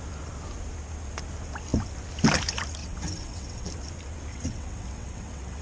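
A few light knocks and clatters of fishing gear against a plastic kayak as a fish gripper and rod are handled at the boat's side, the loudest cluster about two seconds in, over a low steady hum.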